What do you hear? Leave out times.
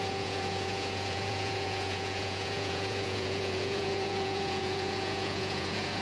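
ACM pulverizer mill running steadily while grinding maize into powder: a continuous machine hum with a steady whine over an even rush of air and grain.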